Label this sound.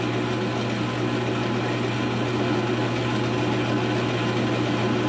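lathe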